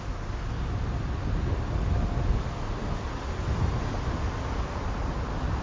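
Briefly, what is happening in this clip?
Steady low rumble of a car's engine and tyres heard from inside the cabin while driving slowly along a street.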